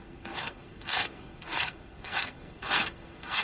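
Hand file rasping along the cut edge of a thin sheet-metal soft jaw in about seven short strokes, a little over half a second apart. It is deburring the sharp edges left by the shears.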